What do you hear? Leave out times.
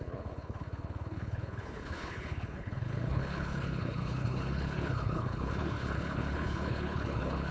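Motorcycle engine running under way, with steady wind and road noise.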